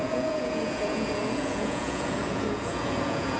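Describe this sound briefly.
ScotRail Class 334 Juniper electric train moving along the platform, its wheels rumbling on the rails.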